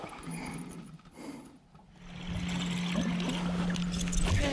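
Steady low hum of a bass boat's electric trolling motor, starting about two seconds in, as a baitcasting rod casts a lure toward the bank. There is a sharp click about four seconds in and a short louder rush just after.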